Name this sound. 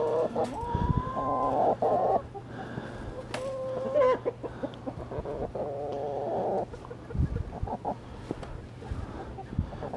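chicken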